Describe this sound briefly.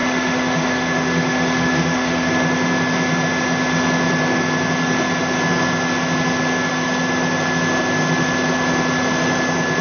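Homemade CNC lathe cutting a 19 mm bright mild steel bar on a roughing pass: the spindle and drives run with a steady whine under the noise of the tool cutting the steel.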